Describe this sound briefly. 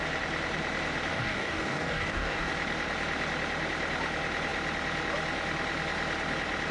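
Band sawmill running unloaded, its blade and drive running steadily with a constant high whine over a machine hum.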